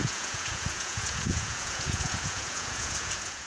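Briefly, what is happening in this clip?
Light rain falling steadily, a fine even hiss of drops.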